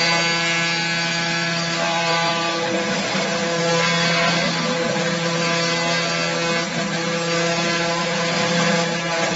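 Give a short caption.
A Sainsmart 3018 PROVer desktop CNC router running, its spindle motor giving a steady hum with a few small changes in tone as a 1.4 mm bit carves a wooden log slice.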